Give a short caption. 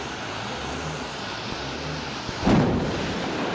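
A gas explosion in a street: a loud steady rushing noise.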